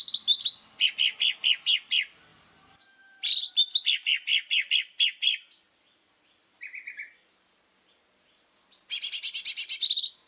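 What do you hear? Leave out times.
Lesser green leafbird (cucak ijo mini) singing.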